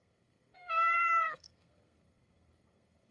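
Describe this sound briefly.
Domestic cat meowing.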